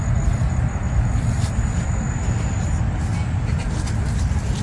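Outdoor pond-side ambience: a low rumble, with a thin, high, steady insect trill that stops about three seconds in.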